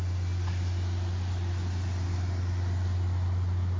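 MBTA F40PH-3C diesel-electric locomotive's EMD 16-cylinder diesel running with a steady low drone.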